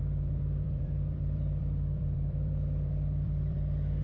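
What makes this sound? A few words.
vehicle engine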